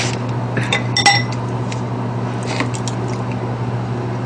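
A metal spoon clinks sharply once against a ceramic bowl about a second in, ringing briefly, with a few lighter taps of cutlery on dishes around it.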